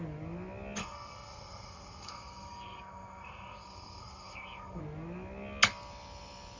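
Small battery-powered blackhead (pore) vacuum running with a faint, steady hum as its suction nozzle is worked over the face. Two sharp clicks, one about a second in and one near the end.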